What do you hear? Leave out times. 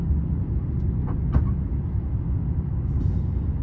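TGV high-speed train running, heard from inside the coach: a steady low rumble of wheels on the rails, with scattered faint ticks.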